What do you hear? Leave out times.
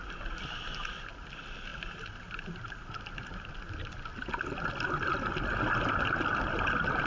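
Scuba diver breathing through a regulator underwater.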